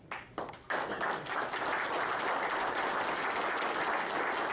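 Audience applauding: a few short sounds in the first second, then a room full of clapping that swells in about a second in and holds steady.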